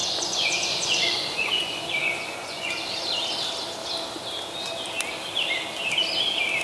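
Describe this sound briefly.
Songbirds chirping and trilling in spring woods, faint, many short calls overlapping and coming and going. A faint steady hum sits underneath.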